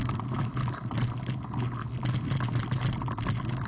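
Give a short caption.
Mountain bike ridden over a rough dirt singletrack, picked up by a camera riding along: a steady low rumble under constant small knocks and rattles from the bumpy trail.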